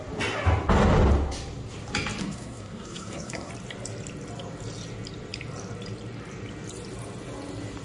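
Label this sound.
hand dryer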